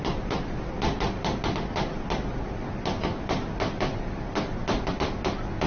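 Stylus tip tapping and clicking on the glass of an interactive whiteboard during handwriting: a quick, irregular run of sharp taps, several a second.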